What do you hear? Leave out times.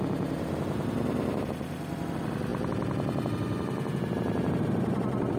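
Seafront ambience.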